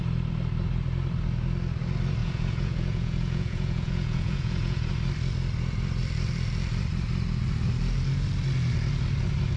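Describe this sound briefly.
Vehicle engine running steadily under way, heard on board over road and wind noise.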